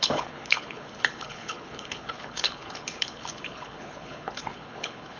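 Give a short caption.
Close-miked eating of tteokbokki and fried food: wet chewing and mouth smacks, mixed with light clicks of a spoon and chopsticks against the food trays.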